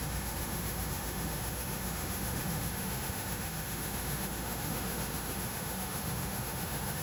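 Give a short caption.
Coin-operated rice polishing machine running steadily, milling brown rice into white rice, with a low motor hum under the hiss of grain moving through it.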